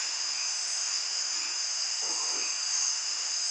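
A night insect chorus: many insects, crickets among them, keep up a steady, high-pitched shrill made of several overlapping pitches.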